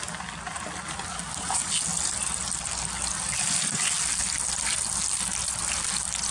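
Tomato paste sizzling and crackling in hot oil in a frying pan, growing louder partway through as it is spread across the pan with a spoon.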